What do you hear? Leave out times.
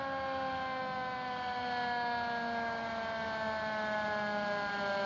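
Fire apparatus sirens.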